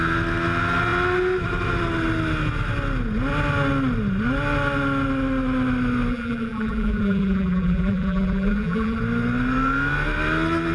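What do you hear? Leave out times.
Suzuki GSX-R750 K1's inline-four engine running hard on track over wind rush, heard from the onboard camera.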